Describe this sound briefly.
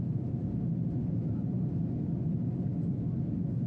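Steady low cabin noise of a jet airliner's engines and airflow, heard inside the cabin at a window seat during the climb after takeoff.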